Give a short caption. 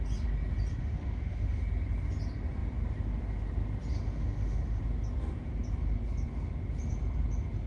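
Steady low rumble of a ship's engines and machinery, with a faint steady whine and scattered light ticks.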